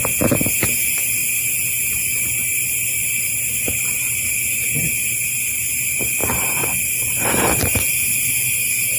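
Steady high-pitched chorus of night insects, with a few sharp knocks and rustles at the start and again about 7.5 seconds in.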